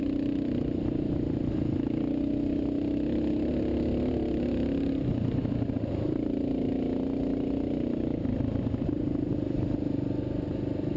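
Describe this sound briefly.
Motorcycle engine running while riding along a dirt road, its note dipping and picking up again a few times as the speed changes.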